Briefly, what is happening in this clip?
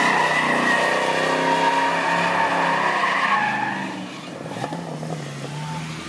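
Car drifting.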